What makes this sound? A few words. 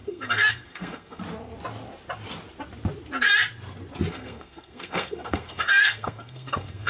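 chicken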